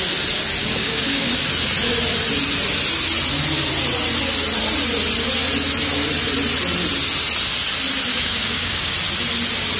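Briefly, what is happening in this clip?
Steady hissing noise, strongest in the high range, with a faint low murmur underneath.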